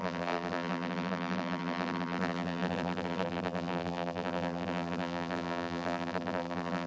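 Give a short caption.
Flat die pellet mill running under power, its electric motor and gearbox giving a loud, steady hum with one strong low tone over a constant rushing noise.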